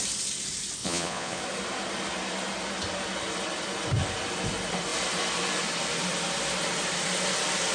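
Kitchen sink faucet turned on, water running steadily into the sink, with the flow getting stronger about half a second in. A brief low thump comes about halfway through.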